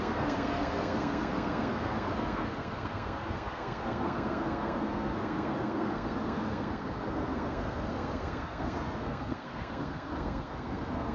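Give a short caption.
The two GE90-115B turbofan engines of a Boeing 777-300ER airliner flying overhead.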